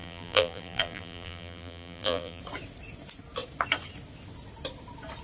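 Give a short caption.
Prawn crackers frying in a wok of hot oil.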